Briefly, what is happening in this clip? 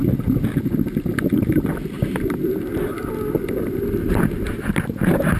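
Muffled underwater rumble of a scuba dive, heard with the microphone under water, with the bubbling and hiss of divers' breathing rising now and then and easing off for a moment several times.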